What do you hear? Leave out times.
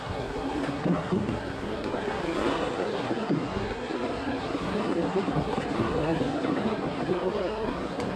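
Rushing river rapids around a small inflatable raft, water splashing against the raft and over the bow, with wind buffeting the microphone.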